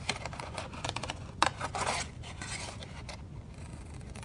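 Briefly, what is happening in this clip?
Scissors snipping through painted paper to cut out small leaf shapes: faint, quick snips in short runs with pauses between them.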